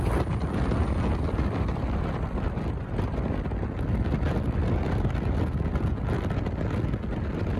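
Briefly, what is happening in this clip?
Wind buffeting a phone microphone held out the window of a moving pickup truck, mixed with road and tyre noise.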